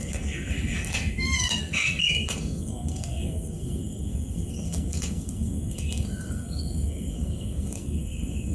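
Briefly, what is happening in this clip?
Sulphur-crested cockatoo biting into a biscuit, its beak making scattered sharp crunching clicks.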